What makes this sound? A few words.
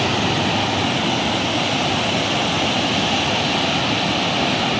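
weir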